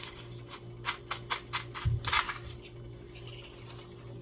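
Kitchen handling sounds: a quick run of light clicks and scrapes, with a dull thump about two seconds in, over a steady low hum.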